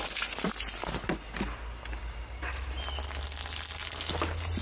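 Plastic soda bottle crinkling and knocking as it is handled and lifted, with a few sharp clicks in the first second and a half over a low steady rumble.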